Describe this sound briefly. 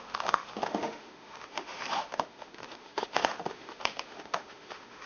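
A paper Priority Mail envelope being slit open with a butterfly knife: scattered sharp clicks and taps, with the paper crinkling and rustling as it is cut and handled.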